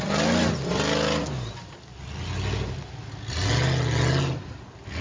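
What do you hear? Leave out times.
Off-road 4x4 truck engine revved hard in repeated short bursts.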